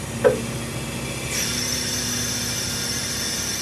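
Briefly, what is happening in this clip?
Scania R730's V8 diesel engine idling as a steady low hum.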